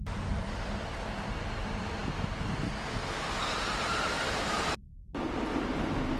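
Passenger train pulling into a station: a loud, steady rumble with a faint rising whine partway through. The high end drops out abruptly twice, as at edit cuts.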